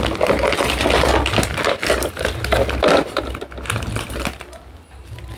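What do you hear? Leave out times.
Clear plastic packaging bag crinkling and rustling in irregular bursts as it is pulled off a plastic toy cart, with a few sharp clicks.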